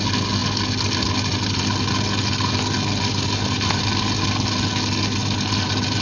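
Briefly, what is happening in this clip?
Aquarium water and aeration bubbling, a steady, even hiss with a low steady hum underneath.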